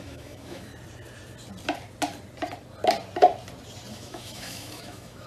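A wooden craft stick working paint at the edge of a stretched canvas, giving about five quick light knocks in a row between one and a half and three and a half seconds in, over quiet room tone.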